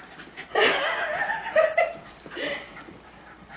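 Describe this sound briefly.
Jack Russell terriers panting during play, with a few short bursts of loud barking.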